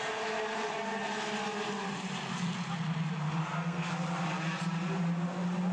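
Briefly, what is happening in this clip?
Four-cylinder mini stock race cars running laps on a short oval. The engine note rises and falls in long, slow swells as the cars accelerate down the straights and lift into the turns.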